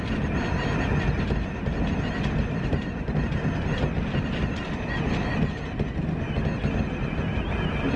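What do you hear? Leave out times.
Tobu Isesaki Line electric train running at steady speed, heard from inside the front car: a continuous rumble of wheels on rail with steady high tones above it.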